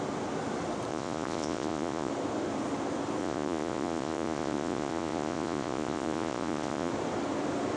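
JNR Class EF81 electric locomotive pulling away slowly, giving a steady fan-like hum with a low drone.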